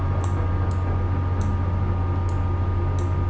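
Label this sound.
computer clicks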